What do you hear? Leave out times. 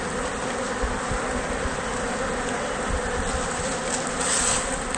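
Honeybees buzzing in a steady, dense drone from an opened wooden frame hive. A few brief knocks and scrapes sound over it.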